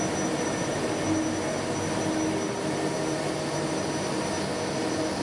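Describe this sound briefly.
Edale FL-3 narrow-web flexo label press running in production: a steady, dense mechanical whir of the press and the air blowers of its hot-air dryers and UV curing units, with a thin high steady tone over it.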